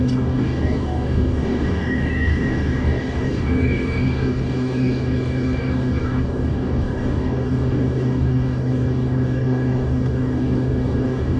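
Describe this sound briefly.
Beechcraft King Air's twin PT6A turboprop engines and propellers droning steadily, heard inside the cockpit, with a constant low hum and a thin high tone.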